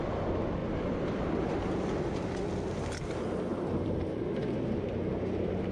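Jeep Gladiator Rubicon's V6 engine running hard under load as the truck drifts with its tyres spinning on loose gravel, mixed with a dense, steady noise of gravel and dirt spraying.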